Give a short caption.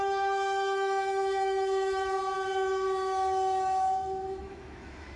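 Horn of a Metrolink Arrow Stadler FLIRT diesel multiple unit sounding the grade-crossing signal: two long blasts, a short one.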